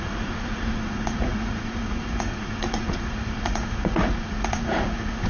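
Scattered single clicks of a computer mouse and keyboard, spaced irregularly about half a second to a second apart, over a faint steady hum.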